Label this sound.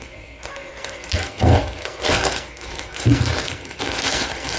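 plastic bag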